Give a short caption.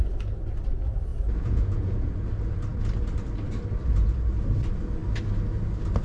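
Amtrak Empire Builder passenger train running at speed, heard from inside the cars: a steady low rumble of wheels on track.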